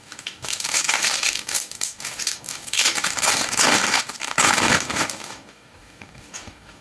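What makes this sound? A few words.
foil packet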